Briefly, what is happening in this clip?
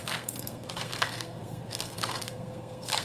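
Hand-turned spice mill grinding seasoning in a long series of short, irregular bursts, over a steady faint hum.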